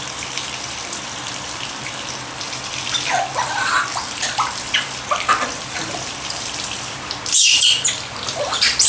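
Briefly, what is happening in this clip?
A baby macaque being washed under a running shower.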